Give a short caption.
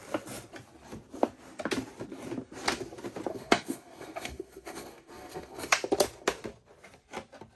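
Empty plastic milk jug being cut open with a large cleaver-style folding knife.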